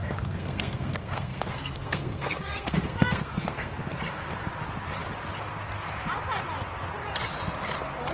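Horse hoofbeats on the soft dirt of an arena, scattered uneven thuds with the sharpest one a little before halfway.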